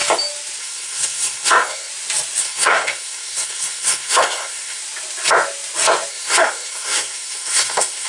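Kitchen knife shredding a head of white cabbage on a cutting board: crisp, uneven cuts, roughly two a second, each ending in a knock on the board. Under them runs a steady sizzle of vegetables frying in pans.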